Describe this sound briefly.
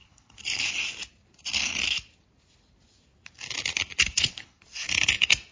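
A small knife blade scraping the surface of a dry, chalky white bar, shaving off powder in quick rasping strokes. The strokes come in runs broken by a few short pauses.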